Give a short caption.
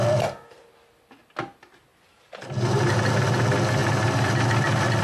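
Pickling electric sewing machine's motor running with the needle disengaged, driving the bobbin winder to fill a bobbin.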